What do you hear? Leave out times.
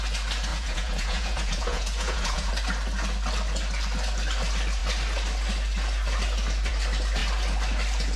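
Cold water gushing from a large plastic bottle into a plastic fermenter bucket, about 5 litres being added to the fermenter.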